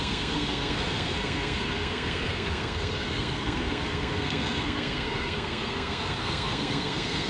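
PKP Intercity passenger coaches rolling past on the track, a steady noise of wheels on rails. A brief thump comes at the very end.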